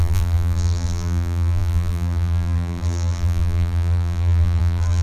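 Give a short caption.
Outdoor background dominated by a low, fluctuating rumble on the microphone.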